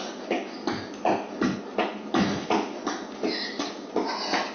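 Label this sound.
footsteps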